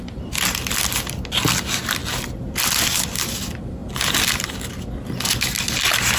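Accordion-folded coffee-filter paper crinkling in irregular bursts as fingers spread and fluff out the pleated wings of a paper butterfly.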